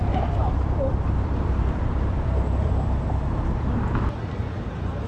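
City street ambience: a steady low rumble of traffic with faint voices of passers-by. The sound drops abruptly a little before the end to a slightly quieter outdoor background.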